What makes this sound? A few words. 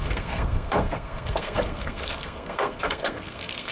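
cordless drill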